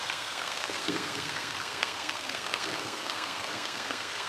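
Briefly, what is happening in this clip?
Rain falling steadily, with scattered light ticks of single drops.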